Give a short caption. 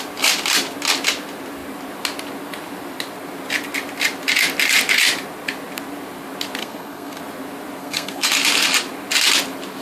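Plastic 3x3 speed cube turned rapidly by hand.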